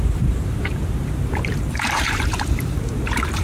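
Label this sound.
water splashing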